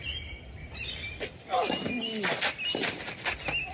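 A tennis ball struck hard by a racket about two seconds in, followed at once by a short falling grunt and, about a second later, a softer knock like the ball bouncing on the clay court. Birds chirp briefly at the start, and shoes scuff on the clay.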